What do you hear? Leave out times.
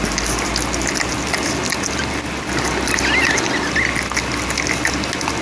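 Mother dog licking and chewing at her newborn puppy just after whelping: faint, irregular wet smacking and clicking.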